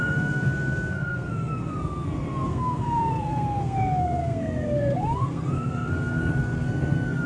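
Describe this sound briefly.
Police car running at a steady speed, heard from inside the cabin.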